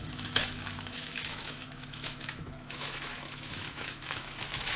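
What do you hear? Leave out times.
Foil wrappers of 2021-22 Upper Deck hockey card packs being torn open and crinkled by hand.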